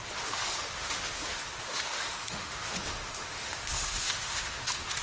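Shallow floodwater running across a road, a steady rushing hiss, with a few light splashes from bare feet wading through it and low wind rumble on the microphone.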